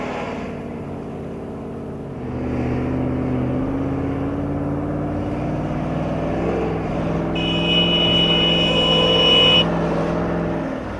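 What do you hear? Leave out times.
Jeep Cherokee XJ engine revving and labouring as it climbs a muddy off-road rut, the pitch rising and falling with the throttle.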